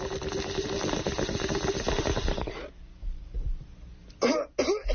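Bong hit: water bubbling steadily through a bong for about three seconds as smoke is drawn, then a run of harsh coughs starting about four seconds in.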